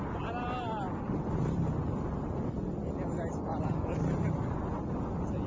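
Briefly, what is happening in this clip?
Motorcycle engine running while riding, with heavy wind noise on the microphone; the engine note shifts in steps several times as the speed changes.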